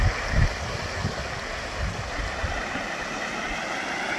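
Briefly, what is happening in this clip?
Small waterfall spilling into a stream, a steady rush of falling water.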